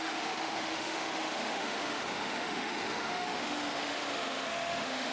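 Cat 6015B hydraulic excavator running, its engine and machinery giving a steady hiss under a tone that slowly drops in pitch.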